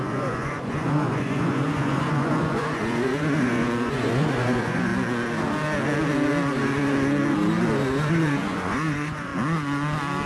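Several 250cc two-stroke motocross bikes racing together, their engines revving up and down as the riders work the throttle, with pitches overlapping and shifting.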